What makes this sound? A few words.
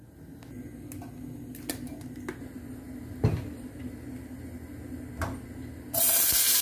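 frying food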